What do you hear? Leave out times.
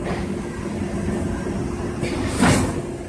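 Thermoforming packaging machine running: a steady hum and low drone.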